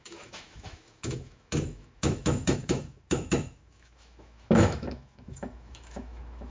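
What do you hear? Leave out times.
Metal clicks and clinks as thin stainless steel brake pad clips are worked into a rusty caliper bracket held in a bench vise.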